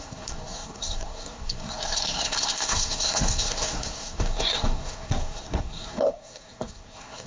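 Liquid poured from an aluminium pot into a pot on a wood fire, a splashing hiss for about two seconds. Scattered knocks of metal cookware follow, with one loud ringing clank of a pot about six seconds in.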